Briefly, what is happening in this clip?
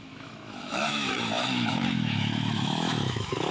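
Motocross dirt bike engines revving, their pitch climbing and dropping again and again as the riders open and close the throttle through the gears. The sound swells loud in several stretches and dies back between them.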